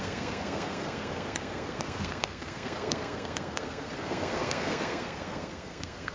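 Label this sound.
ocean waves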